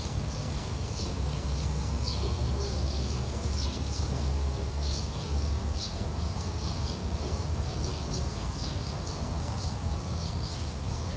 Njegoševa ulica, Maribor, Slovenia - insects by the side of the road
insects singing by the side of the dirt road on a hot, hot afternoon